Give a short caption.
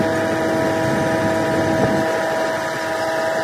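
Truck-mounted crane running steadily while it holds a yacht aloft, a steady engine hum carrying a high whining tone.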